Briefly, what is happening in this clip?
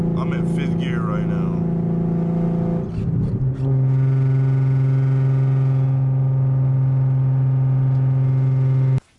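Nissan 350Z's 3.5-litre V6 droning loudly through the cabin at freeway cruise.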